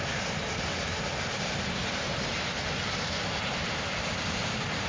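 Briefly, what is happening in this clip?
Norfolk Southern freight cars (covered hoppers, tank cars and autoracks) rolling steadily past, their wheels running over the rails in a continuous rumble.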